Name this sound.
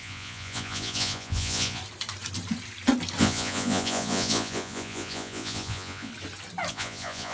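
water tap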